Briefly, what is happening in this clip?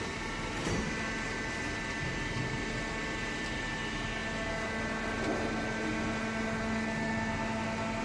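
Hydraulic baler's power unit, the electric motor and hydraulic pump, running with a steady hum.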